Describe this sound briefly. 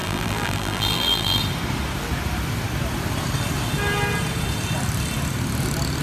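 Street traffic of motorbikes and cars running past at close range, a steady rumble.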